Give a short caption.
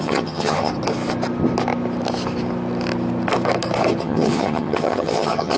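Steady low engine hum from the high-speed catamaran ferry Ocean Arrow as it comes in to its berth.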